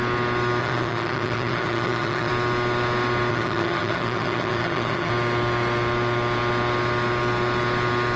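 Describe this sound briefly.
Electric motor and propeller of a Versa Wing RC flying wing, heard from its onboard camera.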